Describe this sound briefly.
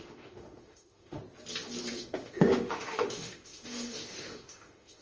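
Water scooped from a bucket with a plastic cup and poured over a wet dog in a bathtub, splashing in irregular bursts with brief lulls.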